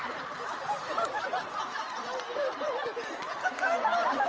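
Audience crowd chattering and laughing, many voices at once.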